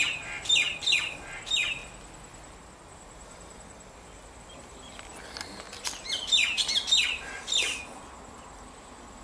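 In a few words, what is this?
bird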